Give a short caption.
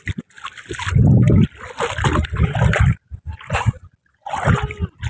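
Feet wading through shallow seawater on a tidal flat, splashing and sloshing in irregular bursts.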